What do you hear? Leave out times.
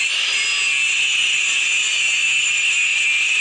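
Corded handheld power tool running loudly under load against the metal of a combine harvester's header, its high whine wavering up and down in pitch.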